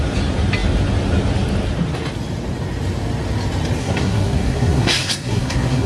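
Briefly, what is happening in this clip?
Steady low rumble of factory machinery, with a few clinks and clanks of steel spring leaves being handled on a leaf-spring stack.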